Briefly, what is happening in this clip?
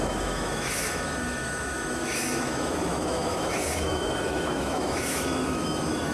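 Thermwood five-axis CNC router moving its table and tilting its head, the drives giving a steady hum.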